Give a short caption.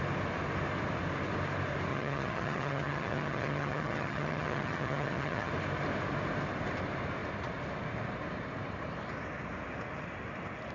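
Tractor-driven combine harvester running: a steady engine drone mixed with the rushing of the threshing machinery and grain spout as it unloads grain.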